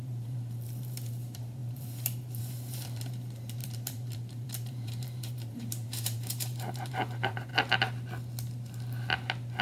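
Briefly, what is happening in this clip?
Table knife cutting and scraping through soft dough on parchment paper against a countertop: irregular scrapes and small clicks.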